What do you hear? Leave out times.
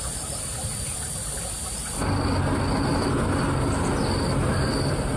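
Insects droning in a steady high-pitched whine.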